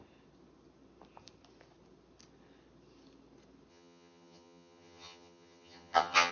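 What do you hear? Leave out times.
Thick yellow slime being scooped out of a clear plastic tub by hand and squeezed, giving scattered soft sticky clicks and crackles. Two louder sharp pops or knocks stand out.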